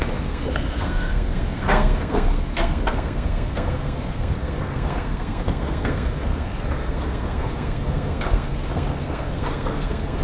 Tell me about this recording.
walking into the MRT station, Sony PCM D50 + Soundman OKM II